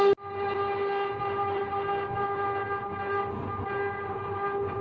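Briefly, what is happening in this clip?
CNC wood-carving router's spindle running with a steady high whine as its small bit mills a relief into wood.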